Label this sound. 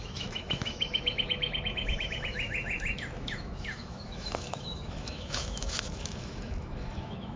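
bird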